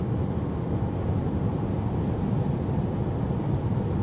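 Steady road and engine noise heard from inside a moving vehicle, with a faint click near the end.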